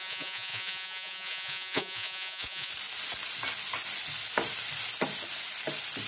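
Chopped onions sizzling in hot oil in a nonstick frying pan, stirred with a wooden spatula that scrapes and knocks against the pan several times at irregular intervals.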